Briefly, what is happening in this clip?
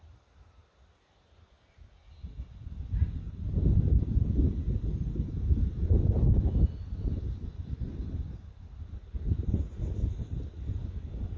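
Wind buffeting the microphone in gusts, coming and going.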